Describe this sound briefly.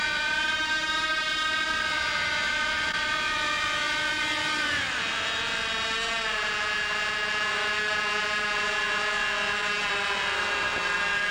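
Small engine of a home-built VTOL model aircraft running fast with a high-pitched whine.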